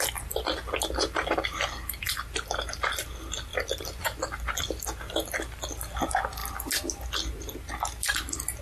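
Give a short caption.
A person chewing Nigerian vegetable soup with fufu, eaten by hand: wet chewing, lip smacks and sharp mouth clicks, irregular and frequent, coming thicker at several points.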